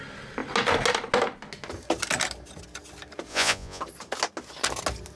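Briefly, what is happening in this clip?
Irregular knocks, clinks and clatter of hard objects being set down and shifted on an aluminium plate inside an MDF box, loading it with weight while the glue underneath cures.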